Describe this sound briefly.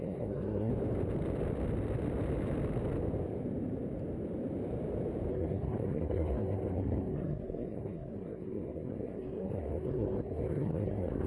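Steady wind noise on the microphone of a camera mounted on a paraglider wing, caused by the airflow in flight; it eases briefly a few times.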